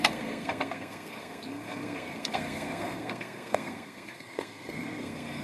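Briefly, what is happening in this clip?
Mitsubishi Pajero SUV's engine running at low revs.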